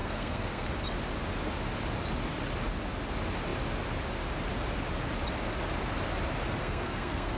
Hunsballevej, Struer, Danmark - Struer Beach heavy wind, distant sea.
Struer_Beach heavy wind, distant sea. Recorded with Rode NT-SF1 Ambisonic Microphone. Øivind Weingaarde.
30 September 2022, ~17:00